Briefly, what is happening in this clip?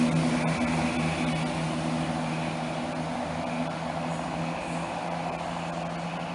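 Chiltern Class 168 diesel multiple unit pulling away, its steady low engine drone fading as it departs.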